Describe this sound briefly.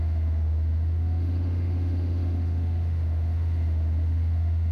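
The 5.2-litre V8 of a 1995 Jeep Grand Cherokee runs steadily at low revs under load as it crawls up a steep dirt trail, a deep continuous engine rumble.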